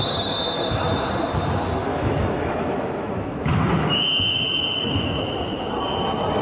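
Volleyball rally in a reverberant sports hall: players' voices and movement on the wooden court, with a sharp hit of the ball about three and a half seconds in. Two long, high, steady tones sound over it, a short one near the start and a longer one just after the hit.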